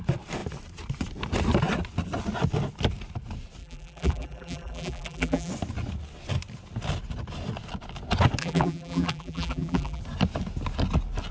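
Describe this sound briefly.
A hard plastic under-dash trim panel of a Mercedes-Benz SLK (R172) being handled and fitted in the footwell: irregular knocks, clicks and scrapes of plastic against plastic.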